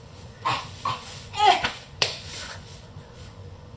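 A person in a hinged knee brace rolling over on a floor: breathy effort sounds and rustling, with a short voiced effort sound just before two seconds in and a sharp knock just after.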